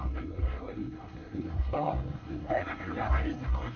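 People talking through most of the clip, over an uneven low rumble.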